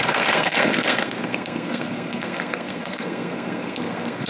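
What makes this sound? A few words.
plastic bag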